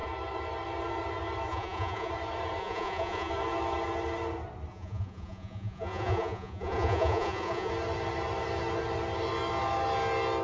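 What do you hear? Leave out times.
Norfolk Southern diesel freight locomotive's air horn blowing the grade-crossing signal.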